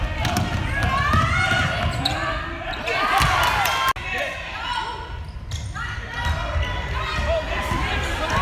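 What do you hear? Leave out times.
Basketball being dribbled and bouncing on a hardwood gym floor, with players and spectators calling out and shouting at intervals, echoing in the large hall.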